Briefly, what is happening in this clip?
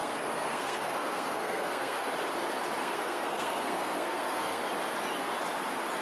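Steady outdoor background noise, an even hiss-like hum.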